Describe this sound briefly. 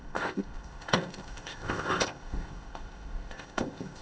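A few sharp clunks and rattles from things being handled at a vehicle's open door, over a steady low rumble.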